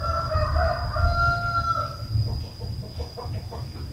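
A rooster crowing once: a single call of about two seconds that ends on a long held note.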